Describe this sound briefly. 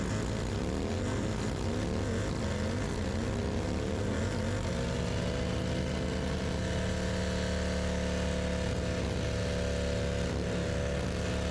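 Touring motorcycle engine doing a burnout.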